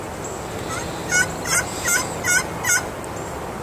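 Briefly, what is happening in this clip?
Al Chapman pocket slate turkey call, a striker drawn across the slate, playing two series of hen yelps.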